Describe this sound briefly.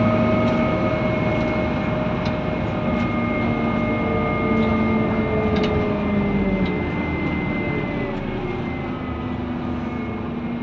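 Scania N230UD Omnidekka double-decker bus heard from inside while it drives: its five-cylinder diesel engine and automatic gearbox rise and fall in pitch again and again as the bus pulls away, changes gear and slows. A steady high whine sits over the engine and road noise.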